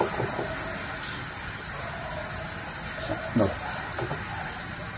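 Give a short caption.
A steady chorus of crickets trilling on one high pitch throughout. A few light clicks and knocks from parts being handled on the workbench break through.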